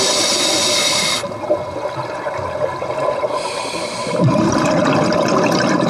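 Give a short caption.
Scuba diver breathing through a regulator underwater: each breath brings a hiss from the regulator and a rush of exhaust bubbles.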